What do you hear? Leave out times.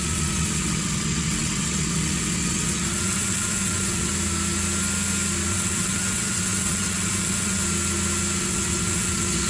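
Small high-speed electric rotary tool running steadily while polishing a small metal part.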